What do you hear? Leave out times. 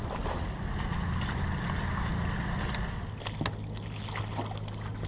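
Sailing yacht under way: steady wind and water noise on deck.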